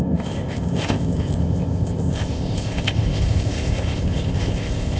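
Steady low rumble of a car heard from inside the cabin while it sits parked, with a few faint soft clicks.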